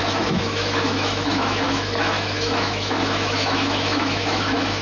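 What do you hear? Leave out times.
Aquarium filter running: a steady trickle of moving water over a constant low hum, with a few faint ticks.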